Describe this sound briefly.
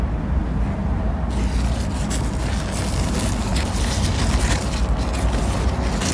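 Large pumpkin leaves rustling and rubbing against the phone as it is pushed in among the vine.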